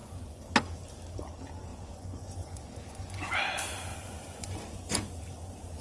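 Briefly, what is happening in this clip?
Clams roasting on a wire grill over charcoal, their juices sizzling and bubbling in the shells with a soft hiss.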